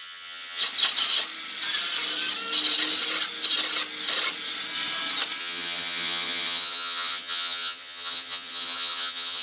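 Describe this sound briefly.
Compact circular saw, set to a shallow depth, cutting across a capped composite decking board.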